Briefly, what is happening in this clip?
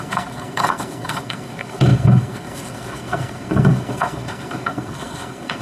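Scattered light clicks and taps of tools and parts of a Tavor X95 rifle being handled, as the slotted pistol-grip screw is worked.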